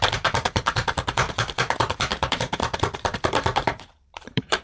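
A deck of tarot cards being shuffled by hand: a rapid, dense run of card clicks for about four seconds, then a few separate taps near the end as a card is drawn and laid on the table.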